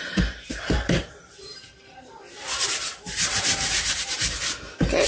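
Hands rubbing and patting over rolled-out pie dough on a floured countertop: a few light knocks in the first second or so, then a longer dry rubbing sound, with a sharper knock near the end.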